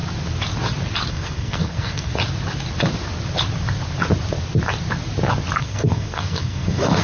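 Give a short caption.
A Pekingese dog licking its front paw.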